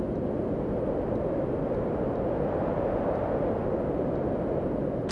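Steady low outdoor rumble, even and without tones, such as wind buffeting the microphone or distant road traffic.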